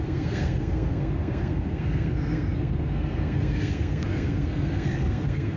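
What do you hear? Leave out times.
Steady engine and road rumble heard from inside a moving vehicle, with a couple of brief knocks.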